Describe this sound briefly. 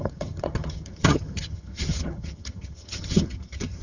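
Irregular knocks, clicks and rustling as things are handled and moved around inside a work van's cab.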